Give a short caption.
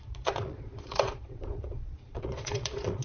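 Clear plastic blister tray and small plastic figure parts handled: scattered clicks and taps.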